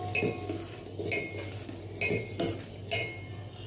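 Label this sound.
spoon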